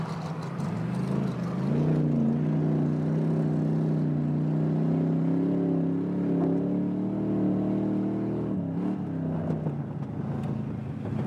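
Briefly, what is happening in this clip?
Race car engine heard from inside the car while racing on ice.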